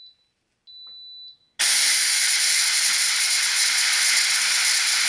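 Electric pressure cooker (Instant Pot Max) beeping twice with short high tones, then a steady loud hiss of steam venting from its pressure release valve once the cooking cycle has ended.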